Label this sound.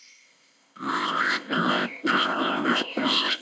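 warthog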